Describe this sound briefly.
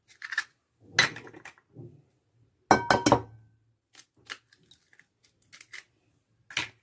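Eggs being cracked against the rim of a glass mixing bowl: sharp taps and clinks on the glass.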